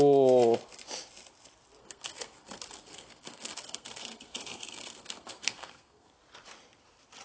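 A man's drawn-out "ooh", then a paper stencil being peeled off painted car bodywork: faint, uneven crinkling and tearing of paper and adhesive that stops about six seconds in.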